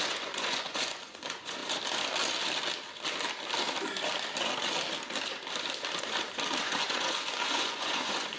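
Paper fast-food bag rustling and crinkling continuously as hands open it and rummage inside, with many small crackles.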